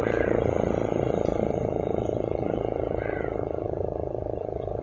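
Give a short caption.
Steady wash of sea water against breakwater rocks, slowly fading.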